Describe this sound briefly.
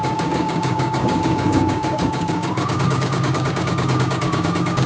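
CNY portable computerised embroidery machine stitching a design: a fast, even rattle of needle strokes over a steady motor whine.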